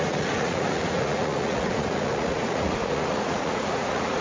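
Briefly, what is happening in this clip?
Rough sea surf.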